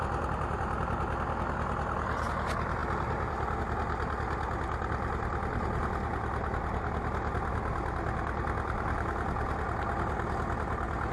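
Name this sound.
tractor engine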